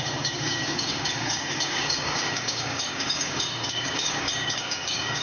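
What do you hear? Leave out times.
Altamont Corridor Express bilevel passenger train passing close by, its wheels clattering rapidly and steadily over the rails.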